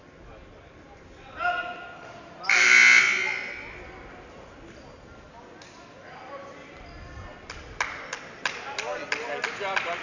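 Gym scoreboard horn sounding once for about a second, some two and a half seconds in, just after a brief pitched call. Near the end a basketball is bounced on the hardwood floor, about three bounces a second.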